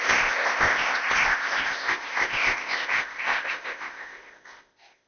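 Audience applauding, the clapping thinning out and fading away to silence about five seconds in.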